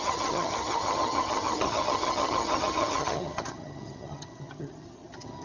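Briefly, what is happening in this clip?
Nissan 370Z's 3.7-litre V6 turning over on the starter in a steady pulsing crank without catching.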